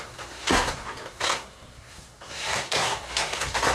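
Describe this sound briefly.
A mattress being shoved back up onto a wooden bunk bed frame: a series of bumps and rustling scuffs, about half a dozen in all.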